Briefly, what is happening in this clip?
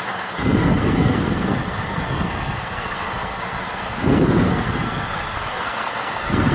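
Steady hum of slow traffic and an idling motorcycle in a road tunnel.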